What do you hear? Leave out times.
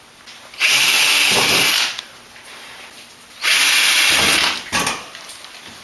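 Cordless drill boring holes through a paper template into a board.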